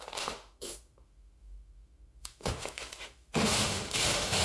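Plastic grocery packaging being handled: a few light clicks and crackles, then a loud, continuous crinkling of plastic in the last second or so.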